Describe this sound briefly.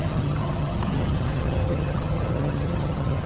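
Steady low rumble of a large exhibition hall's background noise.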